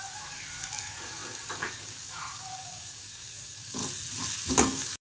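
Green chilli, ginger and garlic paste with curry leaves sizzling in hot oil in a kadhai as turmeric is sprinkled in. A few knocks and scrapes of the spatula come near the end.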